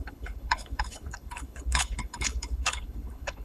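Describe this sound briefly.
Wooden chopsticks clicking and scraping against a ceramic rice bowl as rice is shoveled in, with chewing between the clicks. A steady low hum runs underneath.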